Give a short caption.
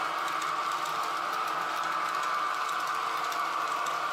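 H0 scale model freight train's log-loaded wagons rolling past on the track: a steady running hum with many small irregular clicks from the wheels over the rail joints.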